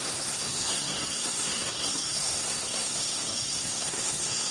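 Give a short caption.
Electric angle grinder grinding the braking face of a cast-iron brake rotor by hand.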